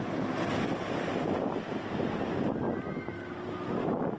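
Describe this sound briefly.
Gusty wind buffeting the microphone over the steady wash of ocean surf.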